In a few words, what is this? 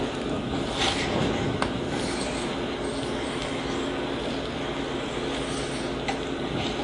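sharpening stone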